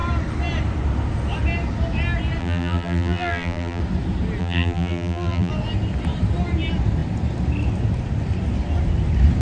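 Outdoor street ambience: faint, distant voices talking over a steady low rumble.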